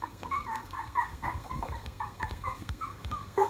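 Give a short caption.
Three-week-old puppies whimpering and squeaking: a long run of short, high, faint little cries, coming in quick clusters.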